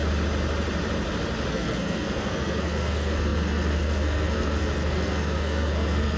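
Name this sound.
diesel train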